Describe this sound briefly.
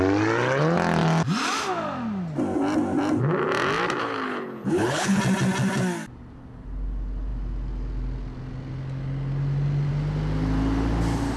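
Several Volkswagen Sciroccos accelerating hard in turn, in separate cuts. In each, the engine pitch climbs through the revs, drops at a gear change and climbs again.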